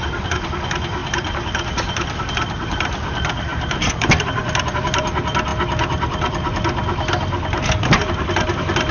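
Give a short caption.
Dunnville Monarch hit-and-miss gas engine of about 4 hp running on its governor.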